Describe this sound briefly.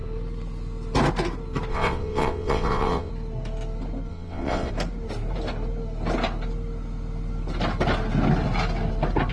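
JCB 3DX backhoe loader working: a steady engine hum and whine, broken by repeated clanks and knocks.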